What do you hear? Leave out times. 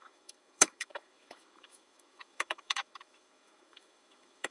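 Plastic interior trim panels and push clips on a Tesla Model 3 being prised loose with a plastic pry tool: scattered sharp clicks, snaps and knocks of plastic on plastic, with a faint steady tone underneath.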